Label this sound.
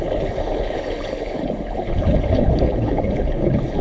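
scuba bubbles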